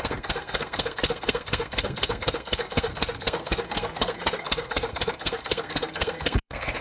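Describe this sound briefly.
Field Marshal single-cylinder diesel engine running steadily with a fast, even beat while it drives a centrifugal water pump by a flat belt.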